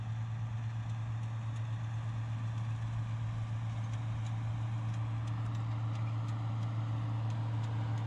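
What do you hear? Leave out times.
John Deere tractor's diesel engine running at a steady pitch while pulling a hay tedder.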